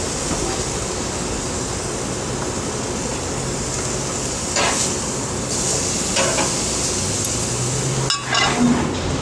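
Chicken breasts sizzling on a gas grill under a steady hiss, with metal tongs clicking and scraping against the grill grate as pieces are lifted and moved. A few sharp clicks come in the second half, the loudest clack about seven and a half seconds in.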